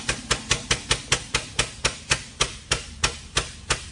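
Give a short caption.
Pneumatic pump of a 20-ton air/hydraulic bottle jack chattering as it drives a shop press, pressing a wheel bearing into its knuckle.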